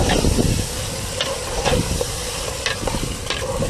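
A metal spoon stirring chicken pieces through masala in an aluminium pot, with sharp clinks and scrapes against the pot roughly every half-second to second, over a steady sizzle and a low rumbling noise underneath.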